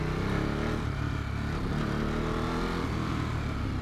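Ducati Monster's V-twin engine accelerating through the gears. The pitch rises, drops at an upshift about a second in, rises again and drops at a second upshift about three seconds in.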